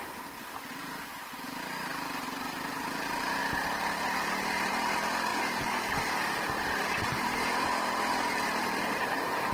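Honda CRF300L Rally's single-cylinder engine running while riding. It gets louder about one and a half seconds in, with a few short low thumps.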